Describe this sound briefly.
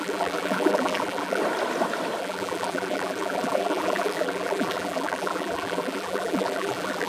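Stream water running steadily, with a few faint clicks.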